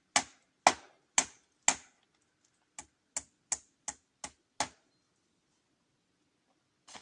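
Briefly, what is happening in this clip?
Hammer driving nails into the hut's wooden frame.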